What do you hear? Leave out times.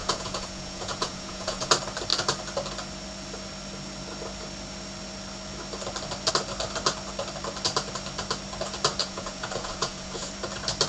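Typing on a computer keyboard.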